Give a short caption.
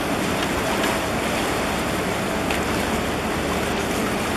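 Wind buffeting the microphone over water washing against a breakwater, with a steady low rumble underneath.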